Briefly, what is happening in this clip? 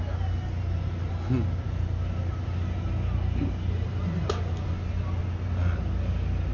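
A steady low mechanical hum.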